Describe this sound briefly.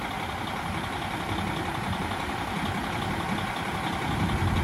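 KiHa 183 series diesel railcar standing with its engines idling: a steady low rumble with faint steady whines above it, partly from a unit taken for the onboard generator.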